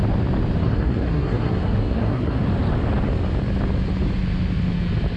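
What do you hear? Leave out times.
Kawasaki Z900RS Cafe's inline-four engine running steadily at road speed, its note shifting slightly in pitch a few times. Heavy wind rushes across the microphone over it.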